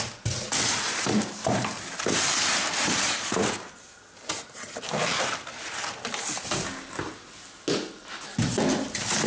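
Corrugated cardboard dividers and box flaps being shifted and rubbed against each other inside a large cardboard shipping box: irregular scraping, rustling and knocks, with a brief lull about three and a half seconds in.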